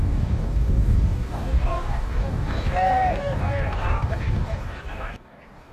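Wind buffeting the microphone as a loud low rumble, with distant players and spectators shouting across a soccer pitch in the middle. The rumble cuts off suddenly near the end.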